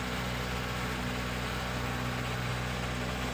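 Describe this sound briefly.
Engine of a motorized outrigger boat (bangka) running steadily under way, one constant note that holds without change.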